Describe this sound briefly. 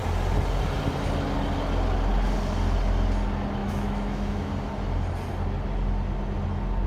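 Two coupled Class 159 diesel multiple units running in along the platform and slowing.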